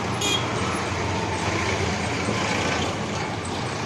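Steady street traffic noise with a low hum, and a single brief click about half a second in.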